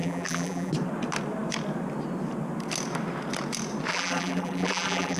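Sharp mechanical clicks and clacks of a .22 rifle being worked by hand after it failed to fire, about seven of them spread irregularly over the first four seconds. Near the end come two longer rushes of noise and a sudden thump.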